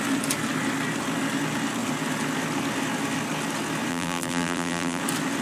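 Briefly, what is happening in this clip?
K'nex motor and plastic gear train running steadily, driving the robot's program tape chain at its faster speed without grinding the gears: a continuous whir with faint scattered plastic clicks.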